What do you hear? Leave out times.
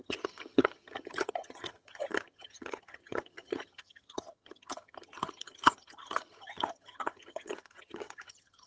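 Close-miked chewing of firm raw shellfish sashimi: crunchy, wet bites and mouth clicks in quick succession, with a couple of brief pauses.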